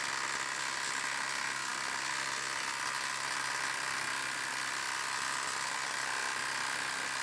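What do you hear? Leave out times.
Ridgid Octane quarter-inch hex impact driver hammering steadily without pause, driving a 5/8-inch by 8-inch galvanized lag bolt into a log through a socket and hex adapter.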